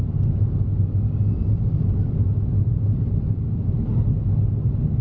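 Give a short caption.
Steady low rumble of cabin noise inside a Boeing 777-300ER on descent: airflow over the fuselage and its GE90 engines.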